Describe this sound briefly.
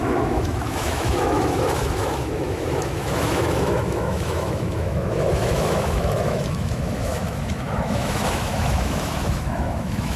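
Military fighter jet flying overhead: a steady jet-engine roar, with wind buffeting the microphone.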